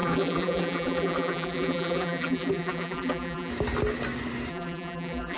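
Cut Japanese knotweed stalks tipped from a bowl into a saucepan of hot sugar syrup: a splashy tumble of pieces into the liquid in the first second, then scattered plops and light knocks as the last pieces slide in. A sharp, louder knock comes near the end.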